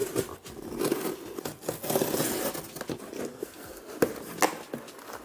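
Toy packaging being handled: irregular rustling, crinkling and scraping, with a few sharp knocks, the sharpest near the end.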